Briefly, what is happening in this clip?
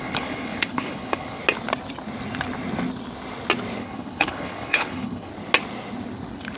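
Wooden spoon clicking and knocking against a steel plate and pot rim as salami slices are pushed off into a pot of soup: about fifteen sharp, irregular clicks over a faint steady hum.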